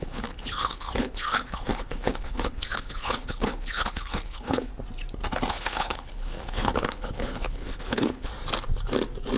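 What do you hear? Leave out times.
Ice being bitten and chewed close to the microphone: continuous crunching and crackling with no pause.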